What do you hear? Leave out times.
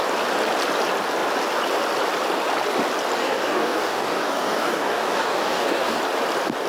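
Fast-flowing river water rushing steadily past the bank.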